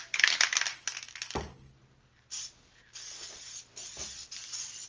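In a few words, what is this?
spray can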